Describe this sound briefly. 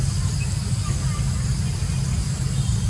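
Outdoor ambience of insects chirping in a faint, steady, pulsing pattern over a steady low rumble.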